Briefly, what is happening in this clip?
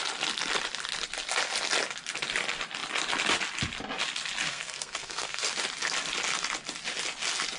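Plastic packaging crinkling as a small vinyl figure is unwrapped from a black plastic bag and clear plastic wrap, with a few sharper crackles along the way.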